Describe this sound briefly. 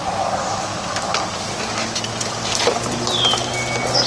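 Low steady background with a few clicks and brief high squeaks.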